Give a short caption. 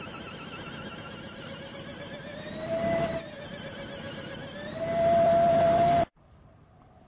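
Small air die grinder in a lathe tool post whining steadily as its small grinding wheel grinds down a washer turning in the lathe.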